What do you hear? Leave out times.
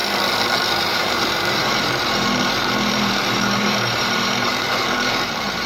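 Electric angle grinder running steadily with an abrasive disc worked along the thin steel blade of a cane sword, taking off rust.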